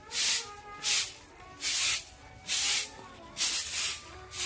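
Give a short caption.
Short grass broom (jhadu) sweeping a cement floor.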